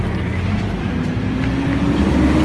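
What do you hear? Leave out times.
Garbage truck with a Curotto-Can cart arm emptying a wheeled cart: the engine runs up in pitch several times to drive the hydraulics, and the arm and cart clank and bang as the cart is lifted, shaken out and set back down.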